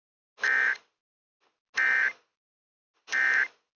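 Emergency Alert System SAME data tones sent three times in short, identical warbling bursts about a second apart: the end-of-message code that closes the weekly test. The bursts come through an FM broadcast with static riding on them.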